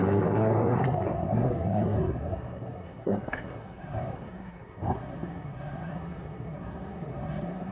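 Motorcycle engine pulling away, its pitch rising. About a second and a half in the throttle closes and the engine drops to a lower, steady note as the bike rolls slowly along. Two short knocks come partway through.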